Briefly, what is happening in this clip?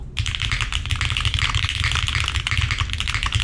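Steady, fast typing on a Portal mechanical keyboard with polished Cherry MX Black linear switches, an aluminium plate, an O-ring mount and GMK ABS keycaps: a dense run of clacking keystrokes.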